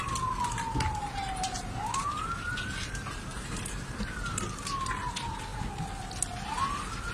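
Emergency vehicle siren wailing. A slow tone falls over about two seconds, sweeps quickly back up and holds, twice through.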